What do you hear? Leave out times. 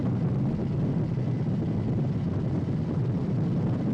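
Steady, unbroken drone of an aircraft's engine and airscrew, heard from aboard the aircraft, with a faint steady whine over it.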